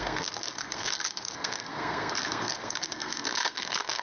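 Foil pack of trading cards crinkling and tearing as it is opened by hand: a rapid, irregular run of crackles.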